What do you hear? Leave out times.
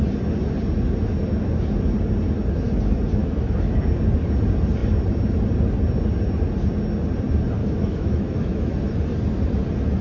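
Cabin of a KAMAZ-6282 electric bus: a steady low rumble.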